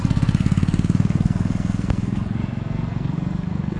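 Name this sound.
motorcycle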